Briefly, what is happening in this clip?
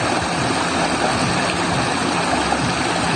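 Shallow stream rushing over rocks: a steady, even rush of running water.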